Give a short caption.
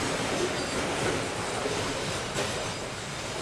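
Coal-loaded hopper wagons of a long Babaranjang coal train rolling past slowly: a steady rumble and clatter of wheels on rail.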